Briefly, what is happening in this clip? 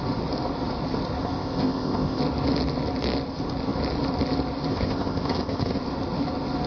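Wind rushing over a bike-mounted camera's microphone, with tyre and road noise, from a road bike moving at about 43 km/h in a group.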